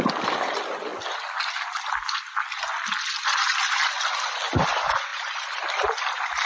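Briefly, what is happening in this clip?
Small waves lapping and gurgling against the rocks at the water's edge, rising and falling irregularly.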